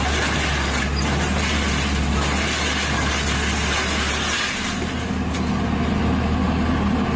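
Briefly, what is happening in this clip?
Tata Hitachi EX215LC excavator's diesel engine running steadily while the machine works a debris pile.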